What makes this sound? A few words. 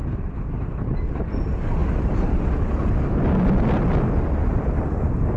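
wind noise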